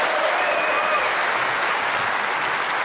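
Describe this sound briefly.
Audience applauding, breaking out suddenly and slowly dying away.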